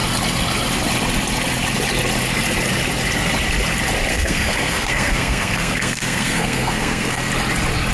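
Water trickling faintly and steadily in a small stone-lined garden stream.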